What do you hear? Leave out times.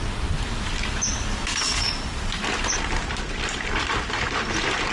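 Backyard ambience.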